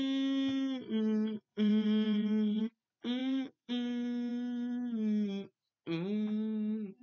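A man humming a cappella with closed lips: a string of held notes in short phrases, stepping down in pitch. The last note is fainter and stops just before the end.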